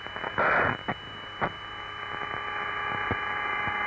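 Open Apollo-era air-to-ground radio channel between transmissions: steady hiss and hum with faint steady tones, a short loud burst of static about half a second in and a few sharp clicks, the hiss slowly growing louder.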